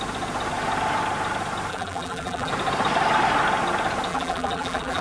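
A bus diesel engine idling steadily, heard beside the Hydracyclic gearbox during a third-gear engagement test with the solenoid plug backed off. The sound swells slightly about three seconds in.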